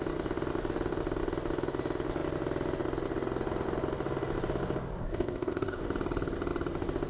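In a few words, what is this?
motorcycle engine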